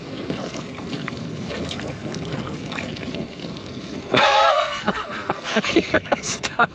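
Steady rush of wind and water around a small open boat. About four and a half seconds in, a person's voice breaks in with a loud exclamation, followed by a run of short vocal bursts.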